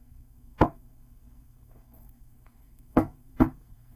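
Three sharp knocks on a tabletop: one about a second in, then two close together near the end.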